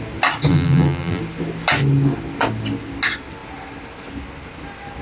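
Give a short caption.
Spoons and forks clinking and scraping on ceramic dinner plates as people eat.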